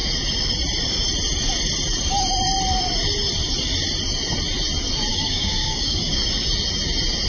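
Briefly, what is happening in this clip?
Crickets chirping in a steady, evenly pulsing chorus, with other insects trilling high and steady. A few short, falling owl hoots sound through it.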